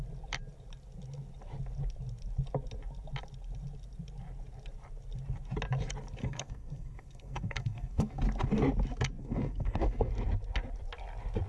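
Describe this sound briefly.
Muffled underwater sound picked up by a camera held below the surface while snorkelling: a heavy low rumble of moving water with scattered sharp clicks and crackles, swelling louder a few times as the water and the swimmer move.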